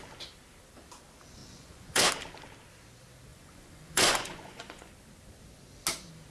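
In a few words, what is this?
rifle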